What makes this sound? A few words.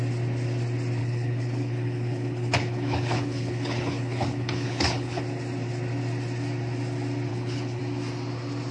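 fan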